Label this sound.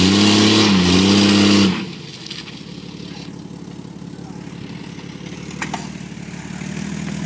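car engine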